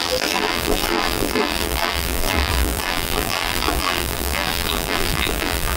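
Mouth-closed chewing of ridged potato chips: a quick run of faint, crisp crunches, about three to four a second.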